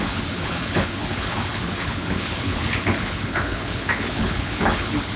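Food frying in a pan, a steady sizzle, while a spatula stirs it, with a few short scrapes or knocks of the spatula against the pan.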